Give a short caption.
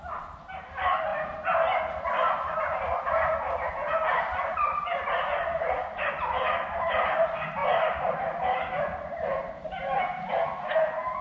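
A pack of beagles baying as they run a rabbit, many short overlapping voices going on without a break.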